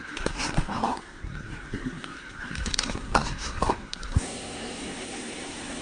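Fast-flowing river water rushing, with a sudden splash about half a second in as a weighted cast net lands on the water, followed by more splashes and sharp knocks around two and a half to three and a half seconds in.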